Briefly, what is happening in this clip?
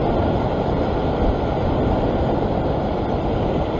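Sea surf washing over a coastal rock ledge: a steady, rough rush of water with no clear breaks.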